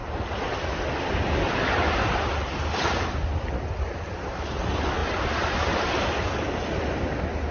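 Small, calm waves washing onto a sandy beach, swelling twice with a sharper splash about two and a half seconds in, over a steady low rumble of wind on the microphone.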